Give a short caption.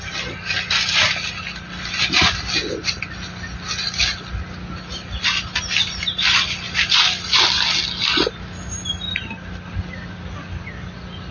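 Macaques moving and foraging through dry leaf litter.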